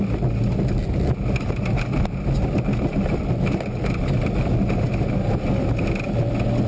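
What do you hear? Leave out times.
Mitsubishi 4x4's engine working hard as the vehicle is driven over a rough dirt track, heard loud from inside the cabin, with knocks and rattles throughout. The engine note dips briefly a few times.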